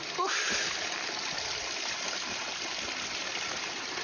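Steady rush of running water, like a trickling stream or a tap. About half a second in comes a short rising squeak.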